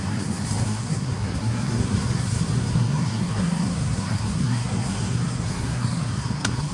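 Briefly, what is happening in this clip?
Steady low rumble of outdoor background noise.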